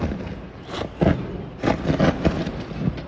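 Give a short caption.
A burning CAF commuter train giving off irregular sharp bangs and cracks, some in quick clusters, over a rushing noise; the fire was set off by an electrical discharge from the high-voltage overhead cables that fell onto the carriage.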